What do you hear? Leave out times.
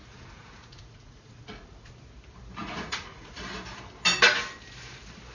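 Hard objects clinking, knocking and clattering as things are rummaged through and moved around, in irregular clusters.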